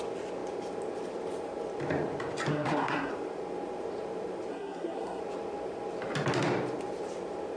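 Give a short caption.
Handling sounds from a cardboard toilet-paper-roll craft as string is pushed through a punched hole: a few brief rustling scrapes.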